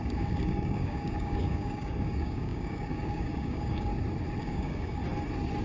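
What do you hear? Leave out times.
Vehicle under way on a road: a steady low rumble of engine and road noise, with a faint steady whine above it.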